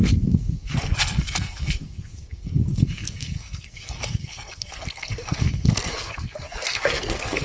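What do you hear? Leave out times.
Water splashing and sloshing.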